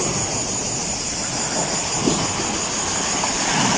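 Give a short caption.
Small sea waves washing gently onto the shore, faint and steady, with an unbroken high-pitched insect chirring over it.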